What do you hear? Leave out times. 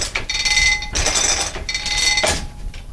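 Pre-1910 Frick sawmill carriage travelling along its wooden track, drawn by a cable wound on a drum: a continuous fast clatter and rattle of iron parts, with a high metallic ringing that comes and goes.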